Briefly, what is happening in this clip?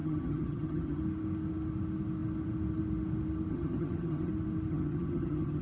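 Boeing 777 airliner's jet engines heard inside the cabin while taxiing.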